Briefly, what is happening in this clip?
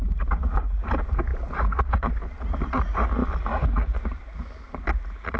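Water slapping and sloshing against a surfboard's nose and the waterproof camera housing mounted on it, a dense run of irregular splashy knocks over a steady low rumble.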